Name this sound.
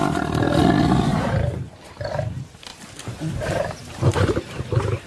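lion and buffalo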